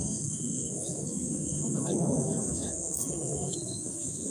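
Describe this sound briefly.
Outdoor ambience: a steady high insect drone with short bird chirps scattered through it, over a louder low rumbling noise that swells and fades.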